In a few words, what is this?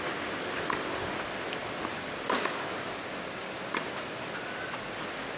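tennis racket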